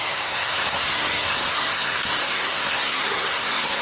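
Beef sirloin steak sizzling steadily in a small pan over a low flame, with a few faint ticks.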